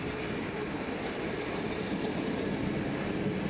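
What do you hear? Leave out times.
Passenger coaches of a departing train rolling past at close range, their wheels running steadily on the rails.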